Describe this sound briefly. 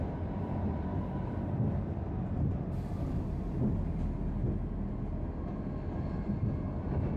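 Inside a Stockholm Metro C6 train car running at speed: the steady rumble of wheels on rails.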